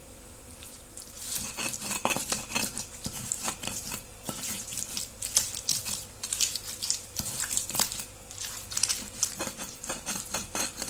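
Stone pestle crushing and grinding chillies and small tomatoes in a stone mortar (cobek and ulekan): quiet, irregular wet crunching and stone scraping, starting about a second in.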